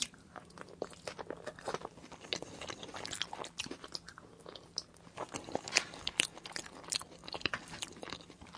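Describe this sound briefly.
Close-miked chewing of cheesy fries: wet mouth sounds with many irregular sharp clicks and smacks.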